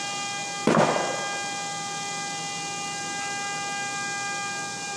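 A burning truck's horn sounding continuously on one steady tone, and one sharp bang from the fire about a second in, which a bystander takes for ammunition going off inside the truck.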